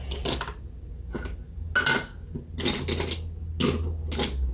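Makeup items clicking and clattering against each other as they are rummaged through to pick out an eyeliner pencil: a string of short, irregular light knocks.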